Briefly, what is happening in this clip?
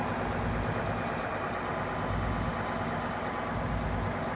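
Mercedes Actros 3236 K truck's diesel engine running steadily, driving the hydraulics as the concrete pump boom folds down.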